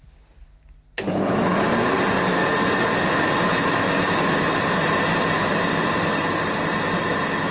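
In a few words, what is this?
vacuum cleaner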